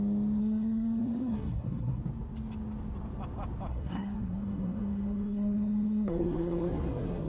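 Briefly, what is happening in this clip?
Cabin sound of a 9ff-tuned Porsche 911 (991.2) Turbo S at high speed: the twin-turbo flat-six drones under heavy road and wind noise.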